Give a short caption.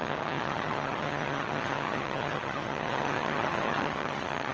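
Canadian Pacific freight train's tank cars rolling past on steel rails: a loud, steady noise of wheels running on the track.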